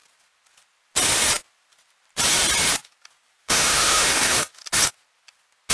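Cordless drill boring holes through formply board, one hole after another: short bursts of drilling, each under a second, with brief pauses between.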